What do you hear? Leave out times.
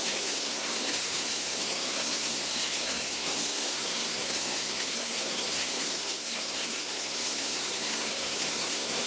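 Heavy rain from a summer thunderstorm falling steadily, an even hiss that holds at one level throughout.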